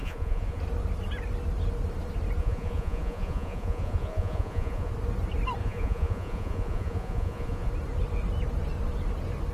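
Scattered faint bird calls, short separate chirps and calls coming every second or two, over a steady low hum and a low rumble.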